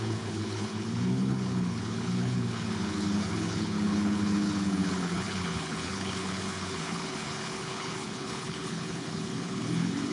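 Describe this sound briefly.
Off-road 4x4 engines, a Jeep Wrangler leading, revving up and down as they drive through deep water and mud, with water splashing. A steady engine hum runs underneath.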